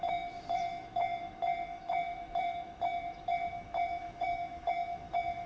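Railway level-crossing warning bell ringing at a steady rate of about two strikes a second, one high ringing tone.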